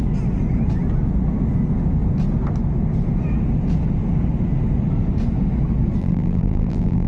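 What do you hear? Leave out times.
Steady low drone of a Boeing 777-300ER's cabin in flight, unchanging throughout.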